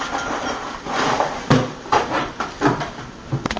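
Dry Cinnamon Toast Crunch cereal poured from its cardboard box into a bowl, rattling in. About one and a half seconds in comes a sharp knock, and a few lighter knocks and clicks follow near the end as the box is set down on the table.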